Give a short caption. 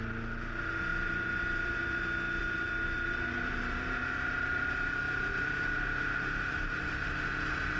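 BMW K1300S inline-four engine running at road speed, heard from a fairing-mounted camera, with wind and road noise. The engine note rises and drops gently a few times with the throttle, over a steady high whine.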